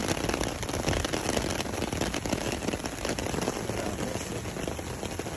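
Heavy rain falling on the ground, a dense, steady patter with many small crackling drops.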